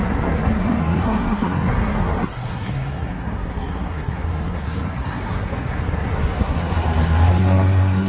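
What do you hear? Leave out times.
Outdoor road-traffic and vehicle engine noise.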